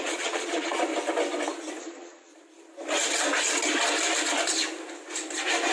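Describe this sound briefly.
A plywood panel being rubbed by hand, in three spells of quick repeated strokes with short breaks between.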